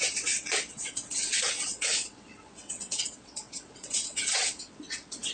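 Kitchen scissors snipping open a plastic bag of pizza dough, the plastic crinkling between a series of short, irregular cuts.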